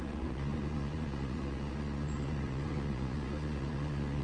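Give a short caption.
Heavy construction equipment's diesel engine running steadily.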